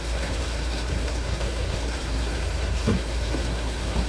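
Eggs sizzling softly in an omelet pan under a lid, a steady fine crackle, with one light knock about three seconds in.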